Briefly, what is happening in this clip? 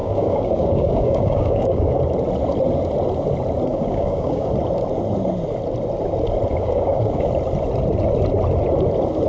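Muffled underwater rumble and gurgling from scuba divers' regulators and the bubbles they exhale, recorded underwater.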